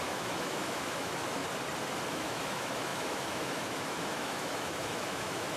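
A fast river rushing over rocky rapids: loud, steady white-water noise.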